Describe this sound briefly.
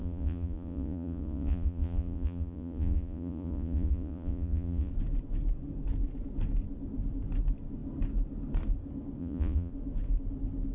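A car driving at steady speed, heard from inside the cabin: a constant low rumble of road and engine noise with a steady hum, and scattered faint small clicks and rattles.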